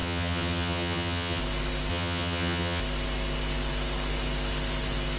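Steady electrical mains hum with a background hiss, unchanging throughout.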